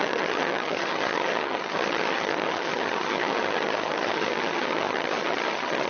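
Fireworks going off in a dense, steady stream of rapid crackling and popping, with no single standout bang.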